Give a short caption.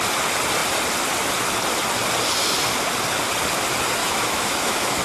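Small mountain stream flowing steadily, an even, unbroken rush of water.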